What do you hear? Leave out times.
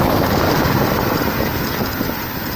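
Wind rushing over a bike-mounted camera's microphone while riding, mixed with road and traffic noise.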